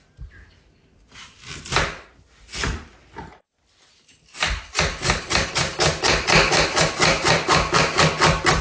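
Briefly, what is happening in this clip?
Knife slicing an onion on a wooden cutting board.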